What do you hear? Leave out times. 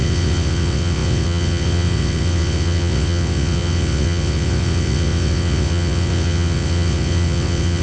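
BMW S1000R's inline-four engine idling steadily while its new manual cam chain tensioner is tweaked to quiet the cam chain noise.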